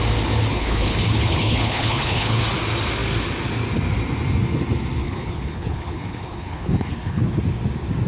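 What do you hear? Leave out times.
Diesel passenger trains at a station platform: a Class 195 diesel multiple unit comes in with its engine running while another train passes very close on the adjacent track.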